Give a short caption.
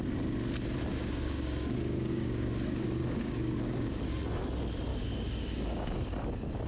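Adventure motorcycle engine running under way on a gravel track, with tyre and wind noise.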